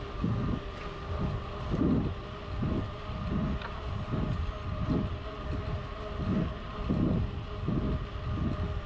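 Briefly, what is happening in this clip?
Bicycle riding noise on the camera's microphone: wind buffeting in an even, pulsing rumble over a steady hum from the moving bike.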